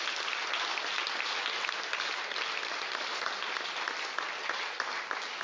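Crowd of spectators applauding, with dense clapping that starts to thin out into more separate claps near the end.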